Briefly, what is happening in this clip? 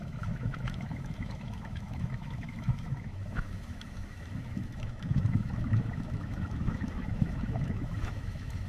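Muffled underwater rumble of a scuba diver's exhaled regulator bubbles, heard through a camera housing.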